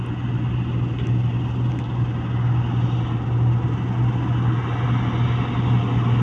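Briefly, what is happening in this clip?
New Holland combine harvester running steadily while harvesting wheat: a constant low engine drone with machine noise from the threshing works, growing louder as the combine comes closer.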